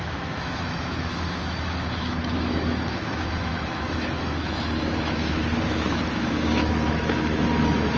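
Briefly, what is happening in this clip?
Propeller of a homemade RC snowmobile, driven by a small Rimfire 2400 kV brushless electric motor, buzzing with a thin high whine as it runs across the ice.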